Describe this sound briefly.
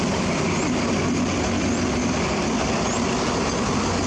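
Alsthom diesel-electric locomotive running steadily as it moves slowly along the tracks.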